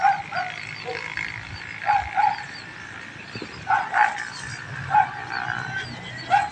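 Short animal calls, brief notes often in pairs, repeated every second or two, with faint high chirps behind them.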